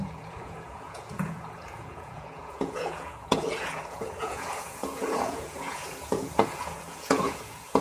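Slotted spoon stirring chicken frying in oil in a wok, scraping and clattering against the pan over a faint sizzle. The strokes start about two and a half seconds in and come more often toward the end.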